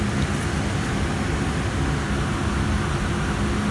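Steady background machine hum with a few low droning tones over a constant hiss.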